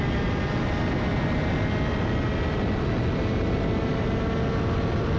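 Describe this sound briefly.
IAME KA100 two-stroke kart engine running on track.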